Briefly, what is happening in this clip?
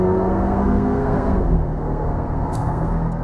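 Mercedes-Benz E 250's 1.8-litre turbocharged four-cylinder petrol engine under full-throttle acceleration from a standstill, heard from inside the cabin.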